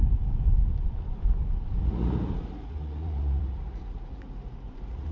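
Dodge Scat Pack's V8 running as the car rolls slowly along a street, heard from outside the car. Strong, uneven low rumble in the first couple of seconds, settling into a steadier low drone.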